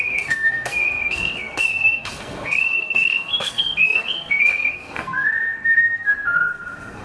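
A person whistling a tune: a string of short held notes, then a few longer, lower notes that step downward near the end. Light clicks and taps fall between the notes, and there is one sharp click at the very start.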